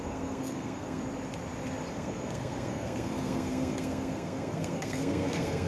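Steady motor-vehicle rumble with a low hum and a few faint clicks, growing a little louder after about three and a half seconds in.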